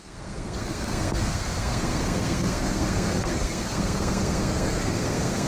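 Steady rush of a stream flowing through the rocky gully below, swelling in over the first second or so, with one sharp tap just after a second in.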